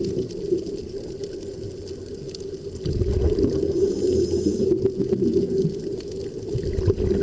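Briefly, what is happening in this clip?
Steady muffled underwater bubbling and rushing of air, with irregular low rumbles, from the air supply of helmet divers.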